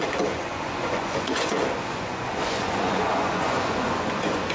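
Handling of tools under a truck's hood: a few light clicks and knocks as a work light and test-probe leads are moved about, the loudest just under one and a half seconds in, then only steady background hiss.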